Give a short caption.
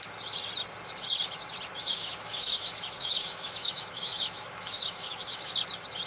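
Spanish sparrows chirping.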